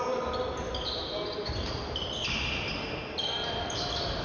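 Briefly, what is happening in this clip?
Live basketball game in a gymnasium: the ball bouncing on the hardwood floor, with voices throughout.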